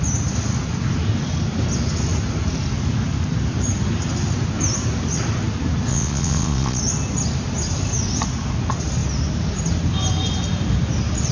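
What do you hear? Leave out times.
Small birds chirping: many short, high chirps, some sweeping up or down, over a steady low background rumble.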